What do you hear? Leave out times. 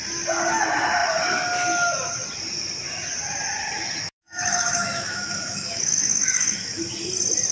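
Roosters crowing several times over a steady, evenly pulsing insect chorus, with small birds chirping in between. This is early-morning outdoor ambience.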